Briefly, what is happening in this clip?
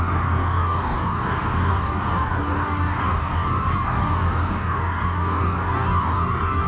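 Steady outdoor background noise, a continuous low rumble under a hiss.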